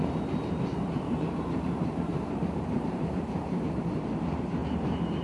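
Steady low stadium ambience on a football match broadcast, a dense noise with no clear individual sounds.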